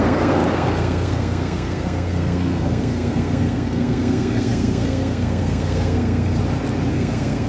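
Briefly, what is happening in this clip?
Steady low engine rumble of motor traffic.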